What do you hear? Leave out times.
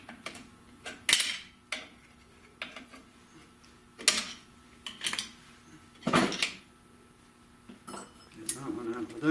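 Steel drum-brake shoes and return springs being worked off an MGB's rear brake backing plate with locking pliers, giving irregular metal clinks, clicks and clanks.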